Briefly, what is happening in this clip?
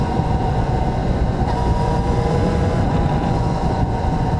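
Motorcycle engine running under way.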